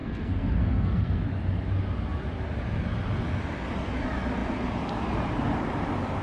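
Road traffic noise: a steady hum of cars on nearby streets, swelling slightly a second or two in.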